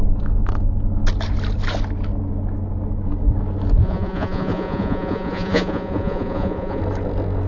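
Water splashing and trickling at the lake edge as crappie are let go into the shallows, over a steady low hum. There is a soft low thump about four seconds in.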